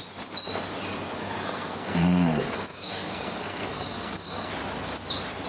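Caged pleci (white-eyes) calling: clusters of high, thin chirps, each sliding down in pitch, repeating throughout.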